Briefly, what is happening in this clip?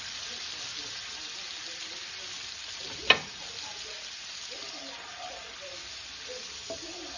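Capers and sauce sizzling in hot oil in a frying pan, stirred with a wooden spatula, the hiss slowly dying down.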